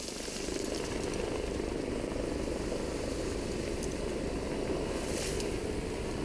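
Wind buffeting the microphone: a steady low rumble that cuts off abruptly near the end.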